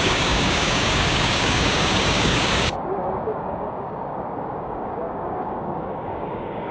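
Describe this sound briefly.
Small waterfall pouring over rock ledges into a pool: a steady, loud rush of water.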